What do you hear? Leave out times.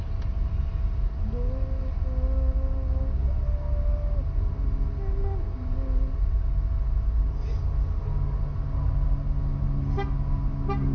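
Inside a moving car: a steady low engine and road rumble.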